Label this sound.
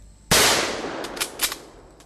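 rifle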